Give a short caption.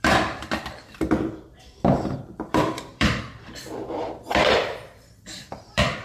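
Plastic bowls knocked and set down on a hard floor by a baby.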